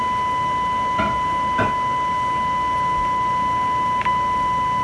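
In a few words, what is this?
test tone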